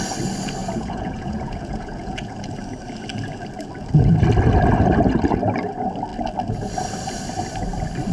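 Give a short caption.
Scuba diver breathing through a regulator underwater.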